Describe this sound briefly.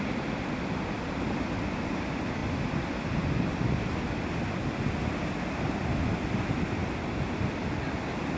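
Heavy surf breaking and washing up a sandy beach, a steady rushing roar.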